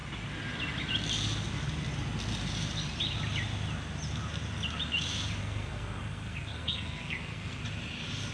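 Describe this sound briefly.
Small birds chirping in short, scattered calls over a low steady hum, with a few brief rustles or clicks.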